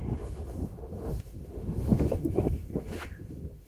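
Wind buffeting the microphone in uneven low gusts, with footsteps in loose sand. The noise is heaviest about two seconds in.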